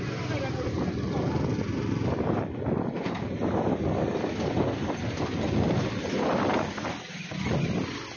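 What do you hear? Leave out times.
Riding noise on a moving motorcycle: the engine running at road speed with rushing road and air noise, and other traffic passing.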